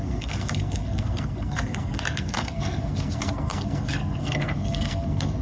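Light crinkles and small clicks of printed cardstock being handled and creased as a tiny toy box is folded, scattered irregularly over a steady low background rumble.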